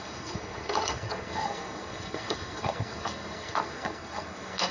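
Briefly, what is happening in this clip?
A metal C-clamp being fitted and its screw tightened to hold a small fatwood disc against a wooden log stump: irregular clicks, taps and knocks of metal and wood.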